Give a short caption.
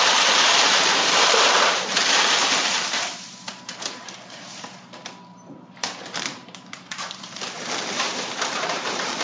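Tiny twist pretzels poured from their plastic bags into a disposable aluminium foil pan, a dense rattling rush.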